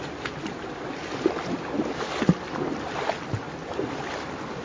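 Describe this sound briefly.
Steady rush of water in a rocky forest stream, with irregular knocks and splashes scattered throughout.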